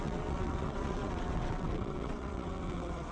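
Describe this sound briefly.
125cc two-stroke shifter kart engine at racing speed, close-up from onboard the kart, its pitch rising and falling again and again as it accelerates and brakes through the corners, over a low wind and track rumble.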